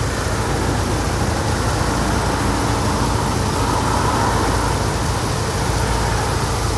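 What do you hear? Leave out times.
Rollover car wash gantry running empty, with a steady mechanical hum and rumble and a hiss over it.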